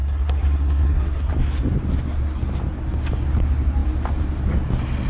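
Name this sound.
wind, traffic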